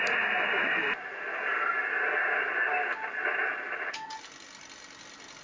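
Yaesu FT-991A amateur transceiver's receiver audio: band noise and static held within the narrow voice band of single-sideband reception, with two short beeps near the end. It cuts off about four seconds in, leaving a faint steady hiss.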